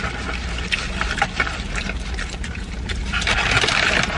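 Eating noises: chewing along with the crinkle and rustle of paper and foil fast-food wrappers, a scatter of small crackles that grows denser and louder a little past halfway.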